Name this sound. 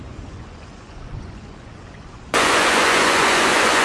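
waterfall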